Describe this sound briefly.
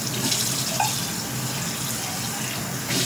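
Kitchen tap running into a stainless steel sink as a small pot is rinsed under the stream, with a few light clinks and scrapes of the pot and utensil.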